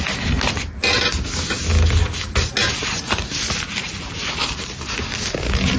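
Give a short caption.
A sheet of ruled notebook paper being folded and creased by hand into a paper boat: faint, irregular rustling and crinkling with short crackles.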